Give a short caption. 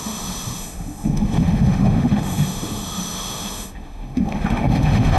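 A scuba diver breathing through a regulator underwater.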